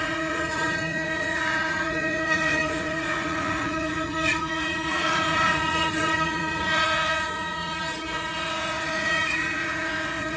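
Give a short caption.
Multi-spindle 4-axis CNC wood router carving on its rotary axes: a steady high whine from the spindles, with the uneven rasp of the bits cutting wood and occasional sharp ticks over it.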